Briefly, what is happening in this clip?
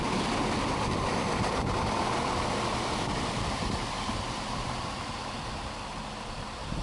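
Class 170 Turbostar diesel multiple unit running in close past and slowing for its station stop.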